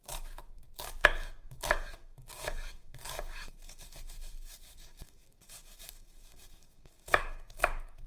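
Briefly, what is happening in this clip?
A chef's knife dicing a red onion on a wooden cutting board: a few separate cuts.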